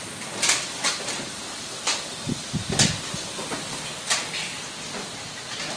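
Hot oil sizzling steadily in a large kadhai as imarti batter is piped into it from a cloth, with a few sharp clicks scattered through.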